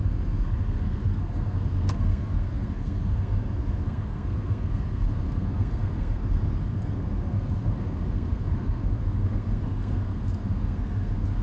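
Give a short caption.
Steady low rumble of road and engine noise inside the cabin of a 2013 Range Rover Sport 5.0 V8 driving on a city road.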